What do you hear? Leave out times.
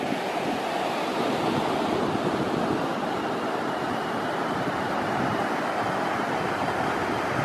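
Steady wash of sea surf with wind buffeting the microphone. A faint high whine of the RC car's small electric motor rises briefly a couple of times.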